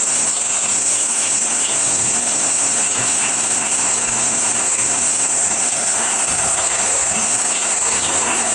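Steady, high-pitched drone of an insect chorus, with a few short high chirps scattered over it.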